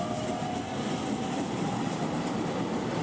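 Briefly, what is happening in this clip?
JR Kyushu 813 series electric train pulling away.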